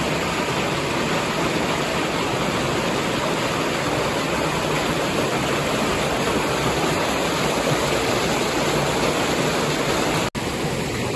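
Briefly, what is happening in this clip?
Small stream flowing, a steady murmur of running water.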